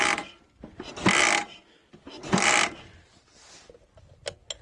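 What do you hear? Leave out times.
MT Dnepr opposed-twin motorcycle engine being cranked to start, with the carburettor needles set in their leanest position.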